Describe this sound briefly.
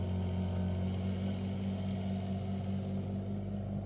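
Komatsu mini excavator's diesel engine running steadily.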